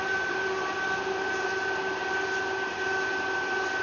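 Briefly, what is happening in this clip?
Plastic film extrusion/rubbing dryer, a screw squeezer that presses moisture out of washed plastic film, running steadily: a constant whine over a rough mechanical noise.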